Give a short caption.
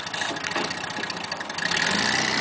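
Off-road buggy's engine working under load as it crawls through a muddy rut.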